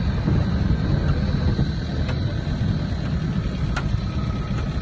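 Engine and road rumble of a vehicle driving along a dirt track, heard from on board, with a couple of sharp knocks about two and four seconds in.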